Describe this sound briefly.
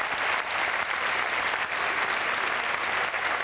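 Large crowd applauding steadily, a dense, even clatter of many hands clapping.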